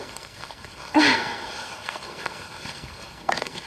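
Footsteps on artificial grass and light handling of firewood by a brick fire pit, with a brief voice sound about a second in and a sharp knock near the end.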